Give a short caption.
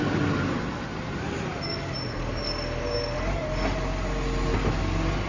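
Diesel engines of DAF semi-trucks running as a convoy of trucks drives past one after another, a steady low drone with engine tones shifting in pitch.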